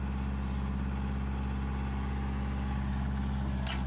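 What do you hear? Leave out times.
A 1994 Kubota L4200 tractor's diesel engine running steadily while it powers the backhoe.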